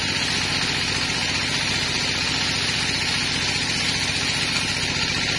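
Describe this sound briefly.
Vertical band sawmill running steadily, its blade cutting lengthwise through a large log on the carriage, with a steady machine hum under the cutting noise.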